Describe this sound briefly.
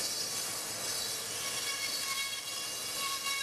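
Band saw cutting lengthwise through a whole frozen tuna.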